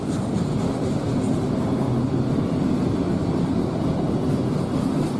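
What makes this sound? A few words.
freight train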